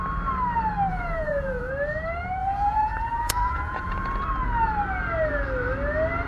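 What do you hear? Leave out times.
Fire engine sirens wailing, heard from inside the cab.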